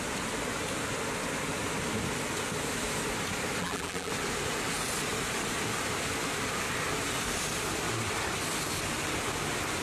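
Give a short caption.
Steady rush of a waterfall, with a few short faint clicks of handling over it.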